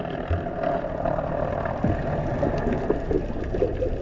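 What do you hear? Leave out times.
Water rushing and bubbling around an underwater camera while snorkelling, with many small scattered clicks and knocks.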